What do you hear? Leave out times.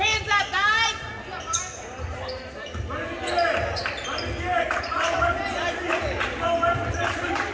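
Basketball bouncing on a hardwood gym floor during play, mixed with voices of players and spectators, in the reverberant space of a large gym.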